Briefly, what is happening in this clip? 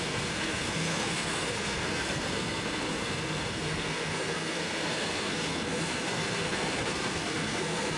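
BCNA covered freight wagons of a long freight train rolling past close by: a steady noise of steel wheels running on the rails.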